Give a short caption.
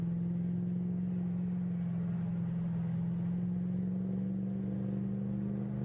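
A Mercedes car's engine, heard from inside the cabin.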